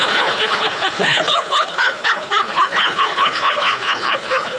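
A woman laughing hard and helplessly: a fast, even run of high-pitched 'ha' pulses, about four a second.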